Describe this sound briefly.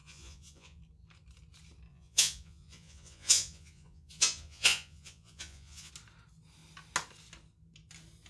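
Scissors cutting through the thin metallic shielding on the inside of a plastic laptop top case: a dozen or so sharp snips at irregular intervals, with quieter handling between them.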